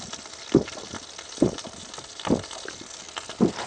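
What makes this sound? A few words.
drinking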